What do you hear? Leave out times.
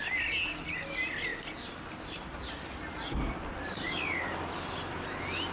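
Small birds chirping and twittering at intervals over steady background noise.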